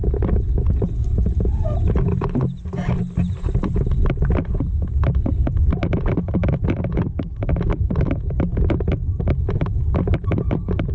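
Mountain bike jolting over a rough dirt trail, with rapid, irregular clicks and rattles from the bike, under a steady low rumble of wind buffeting the microphone.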